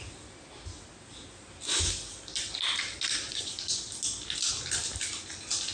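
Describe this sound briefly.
Wire fox terrier sniffing and licking for the last scraps of her meal: faint wet licks, sniffs and small clicks.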